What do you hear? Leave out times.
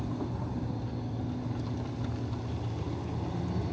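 Hidromek HMK 500LC 50-tonne crawler excavator at work spreading excavated soil, its diesel engine running steadily under load. Brief higher steady tones rise over the engine now and then.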